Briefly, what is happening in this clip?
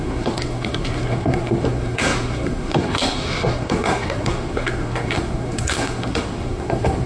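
Irregular small clicks and taps of metal on metal and plastic as a pick and brass pin are worked into a vacuum canister's latch mount, lining up the latch, its spring and the pin holes. A faint steady hum lies underneath.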